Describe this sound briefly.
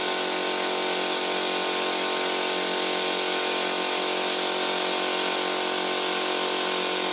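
Air compressor running steadily, a constant hum with many overtones, under the hiss of compressed air from a paint spray gun.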